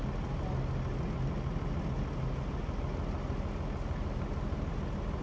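Forklift engine idling, a loud, steady low hum.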